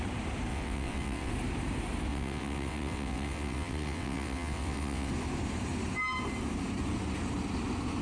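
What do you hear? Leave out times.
Mercedes-Benz 1626 coach's diesel engine running as the bus pulls away at low speed, a steady low rumble.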